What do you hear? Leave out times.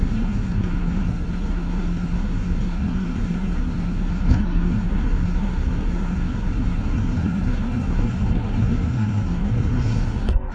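An engine idling steadily, a constant low hum with no changes in speed.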